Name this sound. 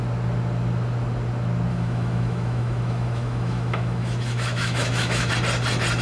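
file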